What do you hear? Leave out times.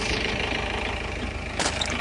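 A vehicle engine idling steadily.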